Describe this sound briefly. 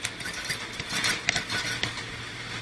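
N gauge model train running along the track, picked up by a camera riding on it: a steady whir and hiss of the small motor and wheels.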